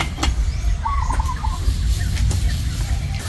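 Chickens clucking, with one short call about a second in, among scattered sharp clicks and knocks from a child's homemade metal ride-on toy excavator scooping dirt, over a low rumble.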